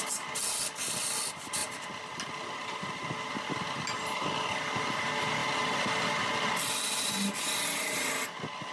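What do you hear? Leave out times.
Wood lathe running with a steady hum while a tool is worked against the spinning wood, giving irregular stretches of scratchy noise.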